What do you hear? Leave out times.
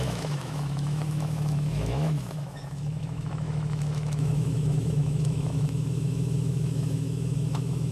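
Jeep Cherokee XJ's engine revving up and down under load as it climbs a steep, rocky off-road slope, the revs rising and falling again and again.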